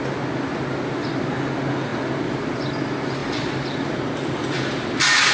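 A steady low mechanical drone with a faint hum, like a motor or engine running, with a few faint ticks. About four and a half seconds in comes a sudden loud hiss that dies away within a second.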